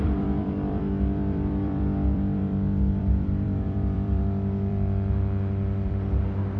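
Doom metal band's heavily distorted guitars and bass striking a new chord at the start and holding it as a long, steady, sustained drone.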